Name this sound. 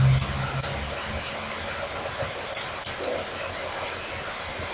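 computer mouse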